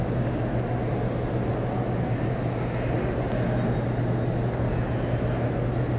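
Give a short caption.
Steady low hum under an even wash of crowd ambience in a large hall.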